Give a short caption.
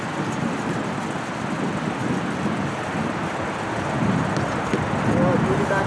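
Steady outdoor rumble on a practice field, with faint distant voices and a few sharp thuds of soccer balls being kicked.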